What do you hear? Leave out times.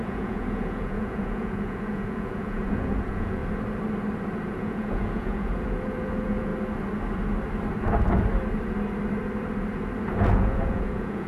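Hydraulic excavator's diesel engine running steadily under digging load, heard from inside the cab, with short wavering whines from the hydraulics as the boom and bucket move. A few sharp knocks stand out.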